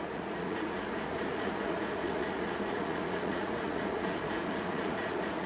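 A steady mechanical hum with hiss, unchanging throughout, with a low hum tone and a higher one held steady under it.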